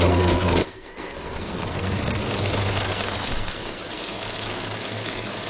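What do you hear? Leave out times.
Lego pneumatic engine running on compressed air, a fast, even mechanical rattle of its pistons and air exhaust driving the truck's gears.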